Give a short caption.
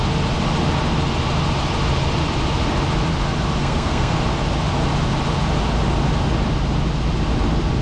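Helicopter in flight: the rotor and turbine engine make a loud, steady drone with a constant low hum and no change in pitch.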